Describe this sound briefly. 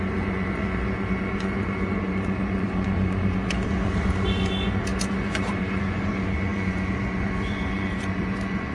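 Steady electric hum of a freezer-type LCD glass separator's compressor, with a low rumble underneath.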